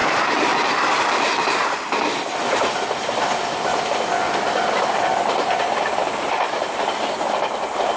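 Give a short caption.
381-series electric limited express train passing on a curve: wheels clattering over the rail joints, with a thin high squeal from the wheels in the curve.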